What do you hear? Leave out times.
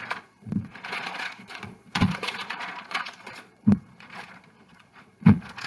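Parchment paper crinkling and rustling in repeated bursts as shortcrust dough is rolled out beneath it with a drinking glass and pressed flat by hand, with soft thumps on the counter between the strokes.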